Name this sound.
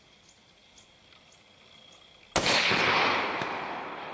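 rifle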